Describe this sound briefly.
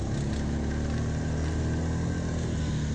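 Kawasaki Brute Force 750 ATV V-twin engine running close by under changing throttle as the quad is ridden over sandy bumps.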